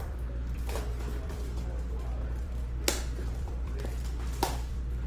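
Hands handling trading cards and peeling cellophane shrink-wrap off a cardboard hobby box, with three sharp crackles, the loudest about three seconds in, over a steady low hum.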